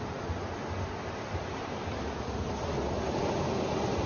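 Ocean surf washing steadily, an even rushing noise that swells a little near the end.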